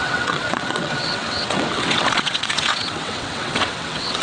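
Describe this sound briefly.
Crisp snapping and crunching of leafy green stalks being broken off by hand, with the rustle of leaves, in irregular cracks.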